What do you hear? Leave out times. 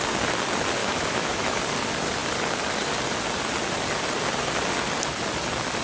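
Steady rain falling as an even wash of noise.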